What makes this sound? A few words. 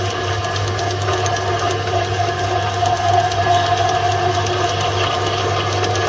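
milling machine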